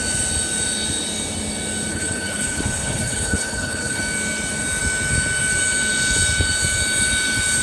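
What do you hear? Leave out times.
Aircraft turbine running steadily on the apron: a constant high whine over a low rumble, with wind gusting on the microphone.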